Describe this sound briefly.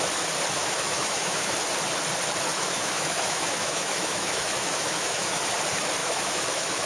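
Fast-flowing river rushing and churning around rocks: a steady, loud rush of water.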